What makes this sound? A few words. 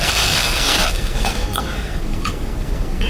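packaging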